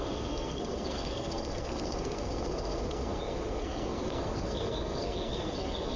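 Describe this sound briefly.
Outdoor ambience in grassland: repeated high, short chirps come in trains over a steady background hiss and low rumble.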